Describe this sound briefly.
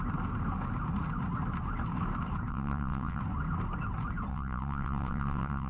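Can-Am Maverick X3's turbocharged three-cylinder engine running at steady high revs under race load, loud and unbroken.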